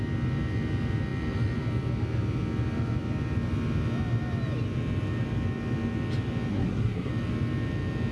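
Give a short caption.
Cabin noise of a Boeing 737-800 in its climb after takeoff: a steady deep rush of airflow and engine noise from its CFM56-7B turbofans at climb power, with several faint steady whining tones above it.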